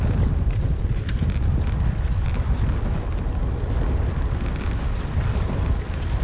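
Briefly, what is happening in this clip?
Wind buffeting the microphone of a moving e-bike as it rides into a headwind: a steady low rumble.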